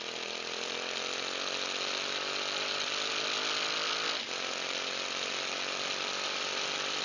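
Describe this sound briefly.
KTM 950 Adventure's V-twin engine under way.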